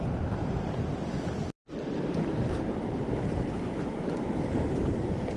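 Ocean surf washing against a rock ledge, mixed with wind buffeting the microphone. The sound cuts out completely for a moment just under two seconds in.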